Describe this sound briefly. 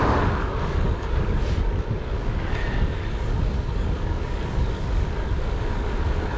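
Wind rushing over the microphone of a moving bicycle, a steady low rumble.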